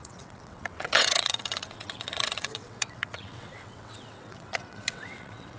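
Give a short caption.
A dog rooting through wet leaves and mud.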